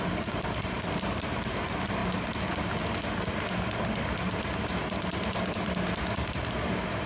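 A paint marker being shaken, its mixing ball rattling in rapid, irregular clicks for about six seconds, starting about half a second in, over a steady background hiss.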